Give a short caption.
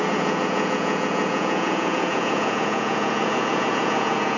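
Simulated diesel truck engine from the sound unit of a radio-controlled MAN truck, running steadily as the truck drives.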